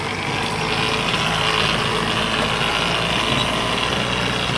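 Truck engine running at low speed, heard from inside the cab as it crawls over a rough gravel road, with a higher hiss joining about half a second in.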